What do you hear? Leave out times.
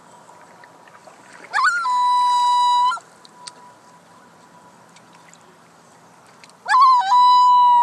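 Common loon calling.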